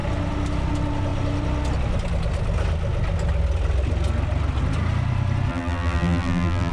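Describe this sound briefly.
UTB 445 tractor's four-cylinder diesel engine running steadily, heard from inside the cab.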